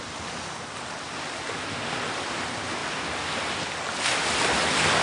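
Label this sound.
ocean waves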